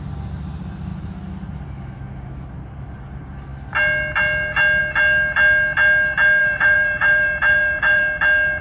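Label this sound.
crossing bell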